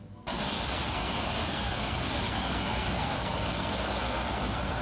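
Strong wind buffeting the microphone over passing road traffic, starting abruptly about half a second in after a brief stretch of quiet indoor room sound.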